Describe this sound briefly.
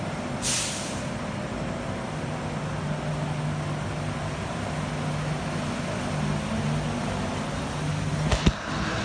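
Bombardier Innovia APM 100 rubber-tyred people mover at the platform.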